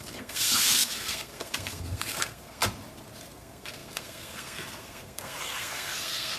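Cardstock and patterned paper being handled on a cutting mat: a loud rustle of paper sliding about half a second in, a few light taps and clicks, then a softer scraping rustle near the end.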